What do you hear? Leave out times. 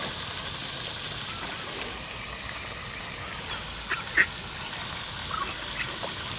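Ducks and geese calling now and then: short scattered quacks and honks.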